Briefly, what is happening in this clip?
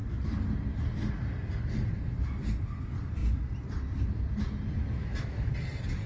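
Double-stack intermodal well cars of a freight train rolling slowly past: a steady low rumble of steel wheels on rail, with scattered clicks and clanks.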